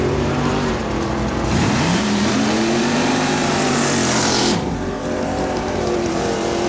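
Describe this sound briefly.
Drag-racing pickup truck's engine doing a burnout: running.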